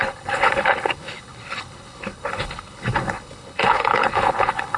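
Handling noise from unpacking a backup camera kit: packaging and parts rustling in several short, sharp bursts, the loudest right at the start.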